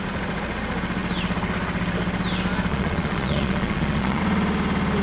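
A small canal boat's engine running steadily with an even low drone. Short high whistles, each falling in pitch, repeat about once a second through the first few seconds.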